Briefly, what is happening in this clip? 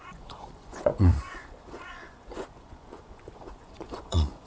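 A man chewing a mouthful of toast topped with meat ragout.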